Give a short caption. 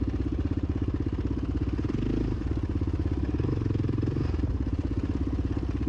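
Yamaha enduro motorcycle engine running continuously as the bike is ridden over a dirt trail.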